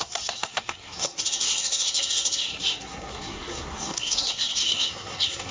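Quick, light hammer taps on a small nail being driven through a particleboard lid, about seven sharp taps a second over the first second, followed by a high hiss twice.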